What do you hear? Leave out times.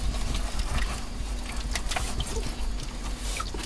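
Gloved hand digging in wet privy muck: squelching mud and scattered small clicks and scrapes.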